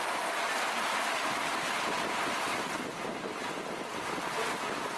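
Heavy thunderstorm downpour: a steady, dense hiss of rain, easing slightly about three seconds in.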